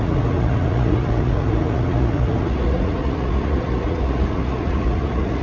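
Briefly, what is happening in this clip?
Steady low hum and rushing noise of a large car ferry's machinery and ventilation, heard inside a small passenger cabin.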